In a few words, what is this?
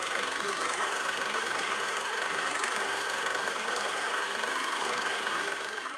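film projector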